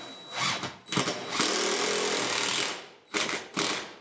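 Power screwdriver driving screws into plywood wall sheathing: a couple of short bursts, one longer run of about a second, and another short burst near the end.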